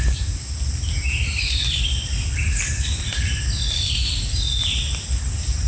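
Forest ambience: a bird gives a run of about six short calls, each dropping in pitch, over a steady high-pitched insect drone, with a low rumble underneath.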